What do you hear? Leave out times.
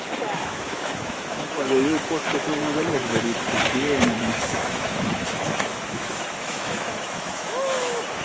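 Steady wind buffeting the microphone over choppy, wind-whipped lake water.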